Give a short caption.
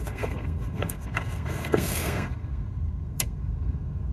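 Metal film reel tins being handled and restacked.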